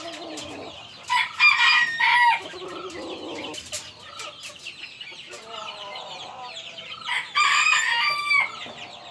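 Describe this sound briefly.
Silkie chickens crowing and clucking.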